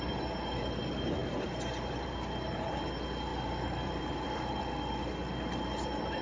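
Steady low rumble of a fishing boat's engine running, with water splashing at the hull as a hooked tuna thrashes at the surface alongside.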